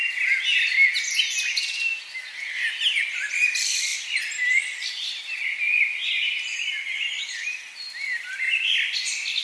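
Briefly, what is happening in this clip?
A chorus of many birds chirping and calling at once, a dense run of short, high, overlapping chirps.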